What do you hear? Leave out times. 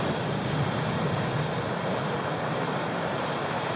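Pacific Ocean surf breaking and washing over flat coastal rocks.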